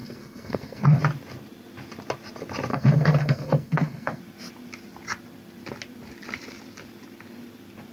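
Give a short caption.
Sliced green peppers being dropped and packed into a large glass pickling jar: scattered taps, knocks and rustling against the glass in three bunches.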